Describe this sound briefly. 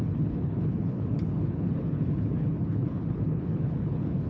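Steady low rumble of cabin noise inside a Boeing 737-800 on approach with flaps extended: its CFM56-7B jet engines and the airflow over the airframe.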